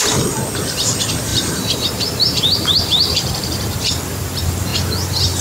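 Small birds chirping faintly in quick, short rising notes, thickest in the second half, after a short burst of noise right at the start.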